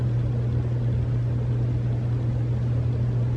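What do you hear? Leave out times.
A steady low hum, unchanging in pitch and level, over a faint background hiss, with a couple of faint brief ticks.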